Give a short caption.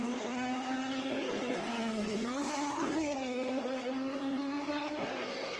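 Autocross buggies' racing engines running hard on the dirt track, their pitch repeatedly rising and dipping as drivers rev, lift and change gear, with more than one car's engine overlapping.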